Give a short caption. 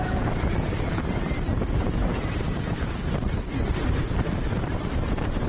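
Steady rush of wind over the microphone and the running noise of a Sobema Matterhorn fairground ride spinning fast, heard from one of its cars.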